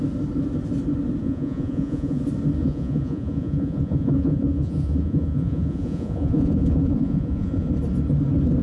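KTX-Sancheon high-speed train running, heard inside the passenger car as a steady low rumble.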